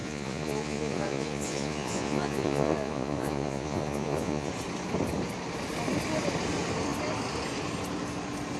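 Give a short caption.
City street traffic: a steady rumble of vehicles passing on the road.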